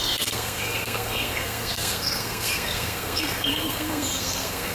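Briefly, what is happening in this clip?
Outdoor rural ambience with small birds chirping and calling on and off throughout.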